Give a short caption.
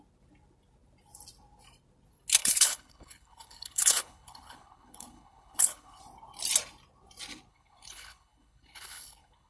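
Tortilla chips being bitten and chewed close to the microphone.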